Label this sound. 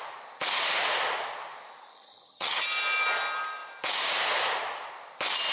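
pistol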